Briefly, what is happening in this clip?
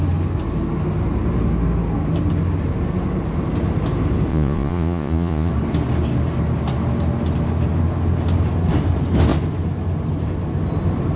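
Interior sound of a Scania N230UD double-decker bus on the move, heard from the upper deck: the Scania five-cylinder diesel runs with a steady low hum, and the body rattles and knocks now and then.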